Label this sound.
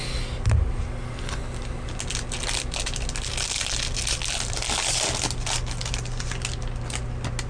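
card pack wrapper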